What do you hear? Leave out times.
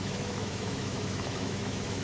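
Floured diced liver pieces deep-frying in hot oil in a pan, a steady dense sizzle, with a steady low hum beneath it.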